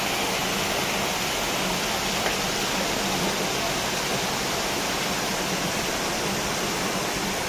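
Steady rushing of a small spring-fed waterfall: an even hiss of falling water that holds level throughout.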